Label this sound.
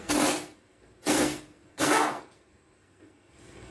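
impact wrench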